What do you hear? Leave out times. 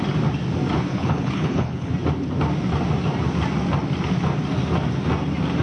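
Chinese lion dance percussion: a big drum beaten rapidly with clashing cymbals and gong, loud and dense.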